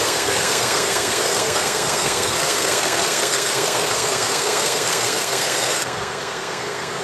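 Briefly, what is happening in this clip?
Mountain stream water rushing over rocks, a steady rushing noise.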